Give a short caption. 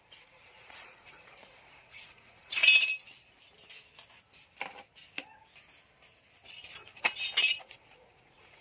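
Scattered metal clinks and short rattles from a steel spit frame and binding wire as a whole suckling pig is fastened onto the spit.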